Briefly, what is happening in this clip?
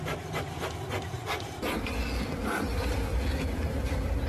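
Wooden beehive parts being handled.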